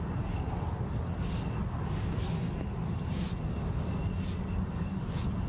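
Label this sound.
wind noise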